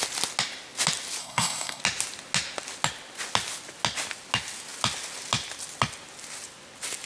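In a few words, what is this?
chopping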